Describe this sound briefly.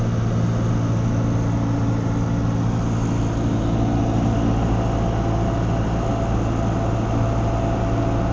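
Cabin noise of a light propeller aircraft in flight: a steady engine and propeller drone over rushing air.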